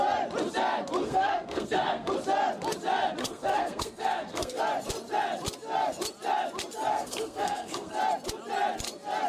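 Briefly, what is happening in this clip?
A crowd of male mourners shouting a rhythmic chant in unison, over a steady run of sharp metallic clinks from zanjeer (bladed chains) being swung onto bare backs in self-flagellation.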